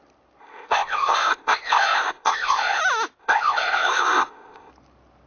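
Predator call sounding for coyotes: four loud, wavering cries in quick succession, each sliding down in pitch, starting about half a second in and stopping about two-thirds of the way through.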